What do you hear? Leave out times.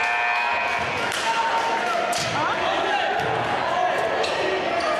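A basketball bouncing on a hardwood gym floor amid voices and shouts from players and spectators, echoing in a large gymnasium.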